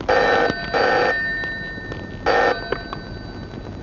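Desk telephone ringing: two rings in quick succession, then one shorter ring about two and a half seconds in, after which it stops as the call is picked up.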